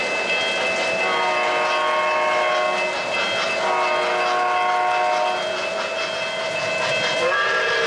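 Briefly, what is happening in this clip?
O-gauge three-rail model trains running, with their onboard sound systems sounding four long multi-tone warning blasts over the running noise. The first two blasts are higher-pitched. The last two are lower and swoop up in pitch as they start.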